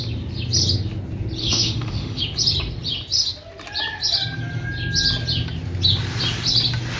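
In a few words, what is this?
birds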